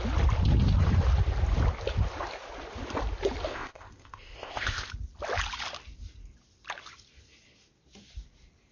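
Water sloshing and trickling around a kayak, with paddle splashes and wind rumbling on the microphone. The sound drops off suddenly about three and a half seconds in, leaving a few faint splashes and then near quiet.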